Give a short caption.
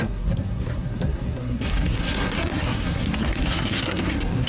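Rain on a car's windshield and body: scattered drops tick sharply over a low rumble.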